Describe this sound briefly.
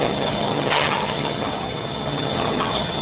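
Dishes and utensils clattering and clanking against a stainless steel sink and counter as they are washed by hand in soapy water, with irregular knocks over a steady hum.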